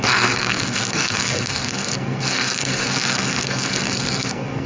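Shielded metal arc (stick) welding with a 7018 electrode: the arc strikes about a quarter second in and crackles and sizzles with sharp pops as the weave-and-pause cap pass is run up the steel plate coupon. It drops out briefly twice.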